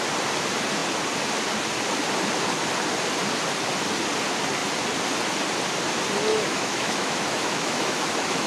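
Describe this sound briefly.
A fast-flowing river running steadily over rocks in shallow rapids.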